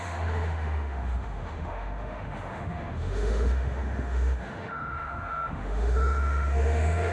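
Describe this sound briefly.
Caterpillar 980G wheel loader's diesel engine running and revving up and down under load as it pushes into and lifts a pile of dirt.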